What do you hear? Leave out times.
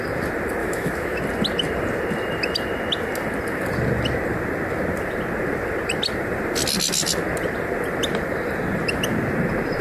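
European goldfinches feeding on a tray of sunflower seeds: frequent light clicks and taps of beaks picking at and cracking seeds, over steady background noise.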